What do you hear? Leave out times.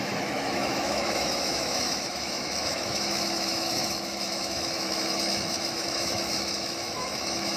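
Diesel engine of a wheeled Hitachi/John Deere excavator running steadily under load as it digs, with other excavators working alongside.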